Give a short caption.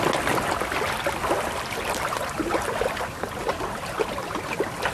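Small lake water trickling and lapping at a gravel shore, with plastic-bag crinkling as a bag of boilies is handled.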